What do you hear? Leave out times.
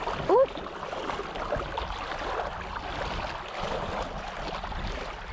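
Pony wading through shallow lake water, its legs sloshing and splashing steadily, with wind buffeting the microphone.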